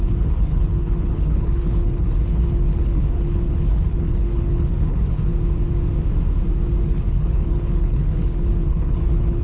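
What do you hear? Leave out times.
Cabin noise inside an Airbus A319 taxiing after landing: a steady low rumble with a steady mid-pitched hum running through it.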